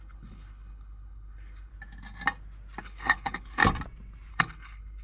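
Steel lid lifter clanking on the charcoal-covered lid of a 12-inch cast iron Dutch oven as it is hooked on and the lid is lifted: a few sharp metal clinks with a brief ring, the loudest near four seconds in.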